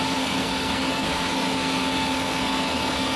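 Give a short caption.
Truck diesel engine held at high idle driving a PTO shaft-driven rotary screw air compressor as it builds system air pressure: a steady hum with a constant whine.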